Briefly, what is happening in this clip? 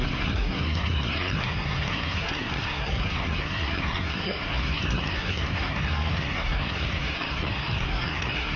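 Distant train running across open country.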